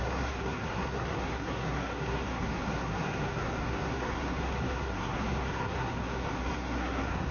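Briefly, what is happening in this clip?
Four Suzuki 200 hp outboard motors running steadily at cruising speed, a continuous engine drone with the rush of the boat's wake.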